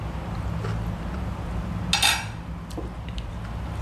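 Eating at the table: a few light clinks of cutlery on plates and, about two seconds in, one loud short crunch of a bite into crisp raw vegetable, over a steady low hum.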